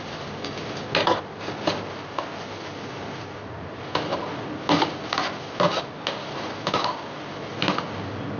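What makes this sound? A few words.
cutlery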